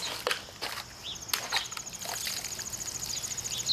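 A plain-edge Cold Steel Hold Out XL folding knife slashing through a water-filled plastic bottle: a sharp cut, then a few quick knocks over the next two seconds as the severed top and its water come down.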